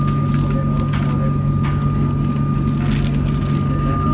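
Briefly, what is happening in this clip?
Interior of a moving Melbourne Metro electric suburban train: a steady low hum with a constant high-pitched whine from the drive, and scattered clicks and rattles from the carriage.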